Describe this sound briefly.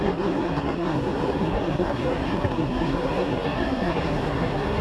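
Sport motorcycle engine running at a steady highway cruise under heavy wind rush on the microphone.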